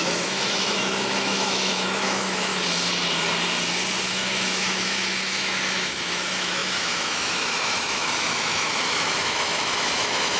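A Ford Super Stock pulling tractor's turbocharged diesel engine running flat out under full load as it pulls a weight-transfer sled. It makes a steady, loud roar.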